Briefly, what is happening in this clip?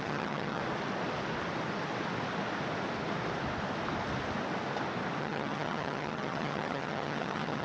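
Steady rush of a shallow river running over rocks and rapids, with a few sharp clicks.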